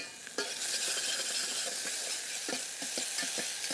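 Chopped onion frying and sizzling in olive oil in a stainless steel saucepan while a spoon stirs it, scraping and clicking against the pan, as the onion is being caramelized. A sharp metal knock just after the start.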